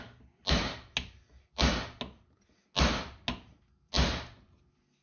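Hammer striking a wooden block laid over a motorized-bike clutch basket, press-fitting a part into the basket: about eight sharp knocks, mostly in pairs about half a second apart, that stop about a second before the end.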